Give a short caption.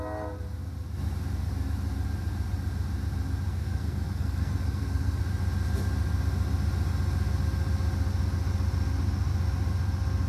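Amtrak passenger train starting to pull out of a station: a steady low rumble of the diesel locomotives with the cars beginning to roll.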